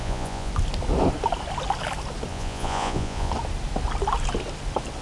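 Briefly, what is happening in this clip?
A small boat being paddled through a marsh creek: repeated paddle strokes and water swishing.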